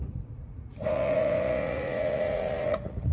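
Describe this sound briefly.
Small electric pressure washer running in three bursts: its motor makes a steady whine under the hiss of the water jet, and the sound stops and starts again with each squeeze of the spray-gun trigger.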